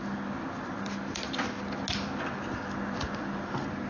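Two sharp clicks, a little under a second apart, the second the louder, with a few faint ticks over a steady low hum.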